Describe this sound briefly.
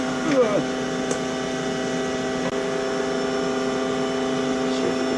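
Steady machine hum made of several level tones.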